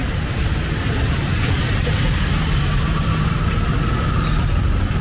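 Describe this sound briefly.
Street traffic on a wet road: a steady low engine rumble.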